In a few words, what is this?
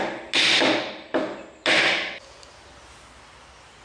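hammer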